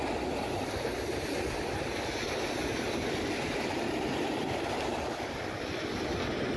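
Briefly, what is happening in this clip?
Small waves breaking and washing up onto a sandy beach, a continuous surf wash.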